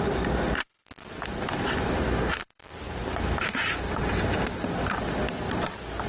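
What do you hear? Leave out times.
Handheld camera handling noise: a steady rustling hiss with scattered small clicks.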